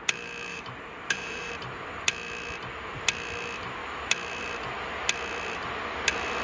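A sharp metallic tick about once a second, each with a short ringing tone, over a faint low rumble that slowly grows louder as an ET22 electric locomotive running light approaches from a distance.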